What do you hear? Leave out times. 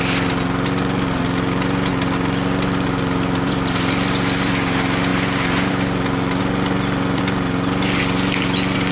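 Small electric motor of a miniature model grain mill running with a steady hum, driving the mill through rubber-band belts as it grinds soybeans into flour, with a few ticks and crackles.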